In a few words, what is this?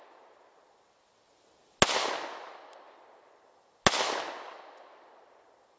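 pistol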